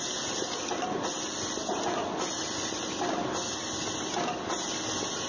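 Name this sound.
filling machine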